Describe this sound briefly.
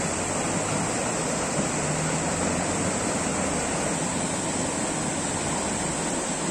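Muddy floodwater rushing in a steady, full torrent.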